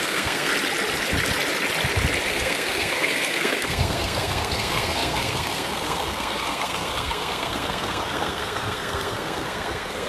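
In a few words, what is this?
stream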